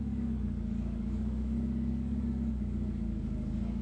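Forklift engine running steadily under load while its mast hydraulics lift an engine out of a truck, the engine's pitch shifting slightly a few times as the operator works the controls.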